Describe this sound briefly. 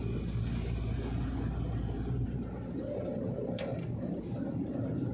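A moving car's engine and road rumble heard from inside the cabin, steady throughout.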